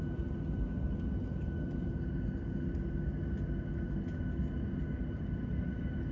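Cabin noise of a Boeing 737-600 taxiing: a steady low rumble from its CFM56-7B jet engines at taxi power, with a few thin steady whining tones over it.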